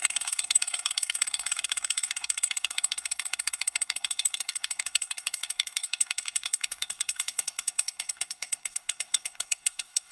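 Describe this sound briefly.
Small model hot-air Stirling engine running fast.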